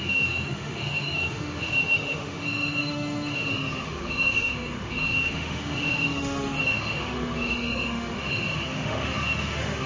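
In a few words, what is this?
forklift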